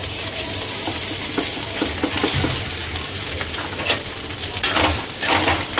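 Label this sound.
frying pan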